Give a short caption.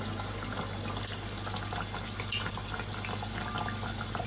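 Floured chicken pieces deep-frying in hot oil in a stainless steel pot.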